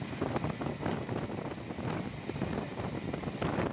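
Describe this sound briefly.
Wind buffeting the microphone on a moving becak, a loud rough rumble, with the vehicle's road and traffic noise underneath.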